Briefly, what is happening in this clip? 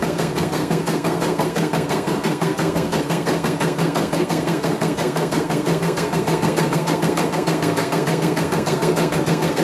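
CNY E900 computerized embroidery machine stitching a design: a fast, even clatter of the needle bar over a steady hum.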